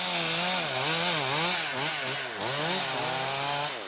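Chainsaw running with its engine pitch rising and falling over and over, as the revs change.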